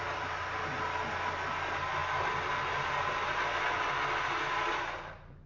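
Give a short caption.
Two geared drive motors of a Robie Sr. robot base whirring steadily as the robot drives itself across the floor.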